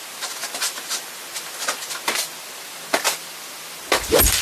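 A person bowing over and over: faint rustling of hair and clothing with a few soft ticks, then one loud thump about four seconds in.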